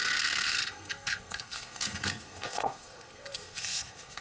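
Snail tape-runner adhesive drawn along the edge of a cardstock panel, a steady rasping zip that stops about a second in. It is followed by a scatter of light taps and clicks of paper being handled.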